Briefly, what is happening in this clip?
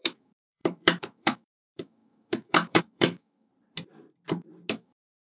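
Panels of small magnetic balls snapping together with sharp, irregular clicks as they are pressed into place as walls, with a soft rattling rub of the balls between the clicks.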